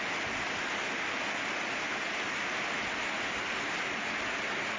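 Heavy tropical downpour, a loud steady hiss of rain pouring onto the street and roofs.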